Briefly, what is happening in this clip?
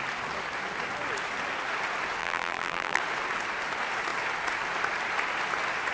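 Concert audience applauding steadily.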